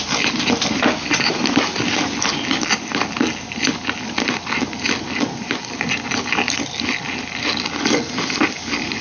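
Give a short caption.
Close-miked biting and chewing of a crusty pollock roe baguette topped with rice.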